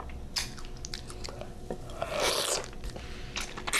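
Close-miked chewing and biting of juicy fresh pineapple: scattered short wet mouth clicks, with one louder bite lasting about half a second a little past halfway.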